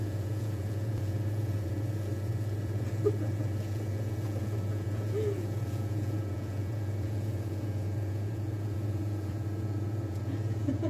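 An electric sausage filler running with a steady low hum as it pushes meat into the casing at the nozzle. Near the end there is a brief rustle and knock.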